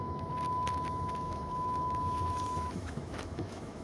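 Steady low rumble of a car's engine and road noise heard from inside the car, with a steady high-pitched tone that cuts off about three seconds in and a few light clicks.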